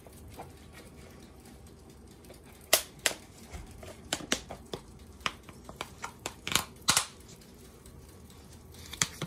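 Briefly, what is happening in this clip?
Kitchen handling sounds: irregular clicks, taps and rustles of food containers and packaging being picked up and opened.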